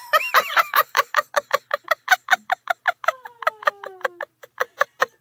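A woman in a fit of the giggles: a long run of quick, breathy laugh pulses, about five a second.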